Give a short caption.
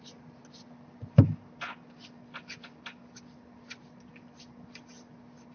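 Baseball cards from 2019 Gypsy Queen packs being handled: many light, quick clicks and slides as cards are flicked through and rubbed against one another.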